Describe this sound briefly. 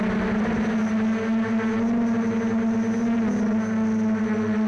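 Quadcopter's electric motors and propellers running loudly close to the microphone, a steady buzzing whine whose pitch wavers slightly as the throttle changes.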